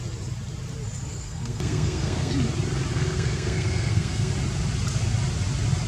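A steady low rumble of outdoor background noise that gets louder about one and a half seconds in.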